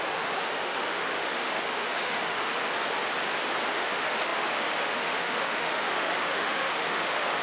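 Steady, even rushing hiss of open mountain ambience, with a few faint high ticks now and then.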